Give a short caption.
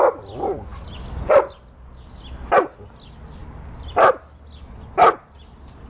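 Siberian husky barking at a Boxer through a fence.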